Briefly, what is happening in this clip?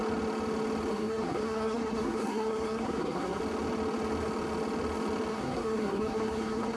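Film projector running with a steady, even mechanical hum.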